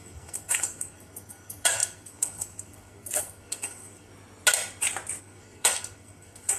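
Ice cubes clinking as they drop one by one into a stainless-steel mixer-grinder jar, with about a dozen sharp clinks at uneven intervals.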